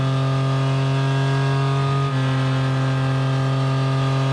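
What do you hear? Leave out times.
Renault Twingo Cup race car's engine heard from inside the stripped cabin, running hard at a steady pitch along the straight.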